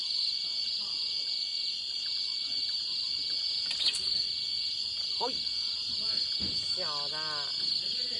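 A steady, high-pitched chorus of night insects, a continuous shrill trill that does not let up. A brief faint pitched call sounds near the end.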